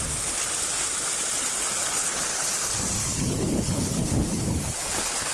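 Small waterfall splashing down rock ledges onto stones, a steady hiss of falling water. A low rumble joins in for about two seconds past the middle.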